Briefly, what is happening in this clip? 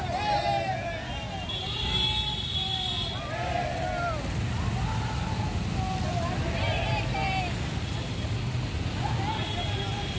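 Protest marchers shouting and chanting slogans, several voices at once, over a steady low rumble of street traffic.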